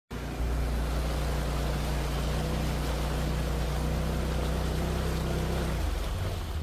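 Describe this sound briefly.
Off-road vehicle engine running steadily while driving through a wet, muddy trail.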